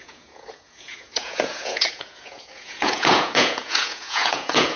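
Cardboard packaging being handled: white paperboard boxes and inserts slid, rustled and knocked on a countertop. A few light rustles, then a string of sharp taps and scrapes that grows louder in the second half.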